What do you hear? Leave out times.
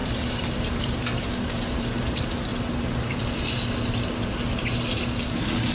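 Flour-battered squirrel pieces frying in oil in a cast iron skillet.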